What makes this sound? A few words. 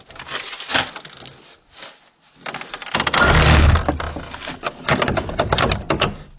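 door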